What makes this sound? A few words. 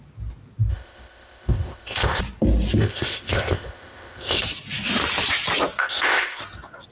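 rustling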